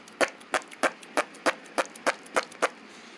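A steady series of short, sharp clicks, about three a second, evenly spaced.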